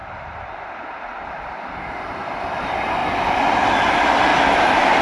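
ED4M electric multiple unit approaching and passing on the rails: the rush of its wheels grows steadily louder over about four seconds, then holds level as the carriages run by.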